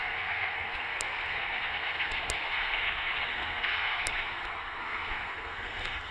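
Distant tractor with a front-and-rear mower combination working a meadow: a steady mechanical drone with a low hum beneath it and a few faint ticks.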